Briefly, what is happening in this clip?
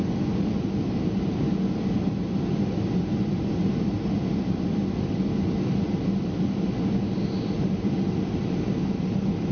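Steady in-flight cabin drone of a Boeing 737-800, heard from a seat beside its CFM56-7B turbofan engine: the engine's low hum under an even rush of air.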